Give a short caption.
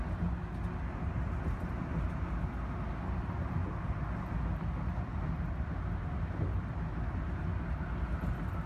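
Interior ride noise of a NABI 42-BRT transit bus at freeway speed: its Cummins Westport ISL G natural-gas engine and Allison B400R automatic transmission running steadily under a heavy, even road and tyre noise.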